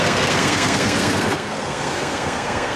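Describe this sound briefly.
Street traffic with veteran cars.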